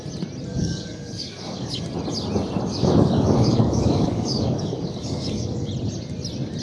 Soundscapes > Nature
Thunderstorm-Sound-2
Recorded this just right before it rains, great for making a video or even as an Envirement audio for your games !!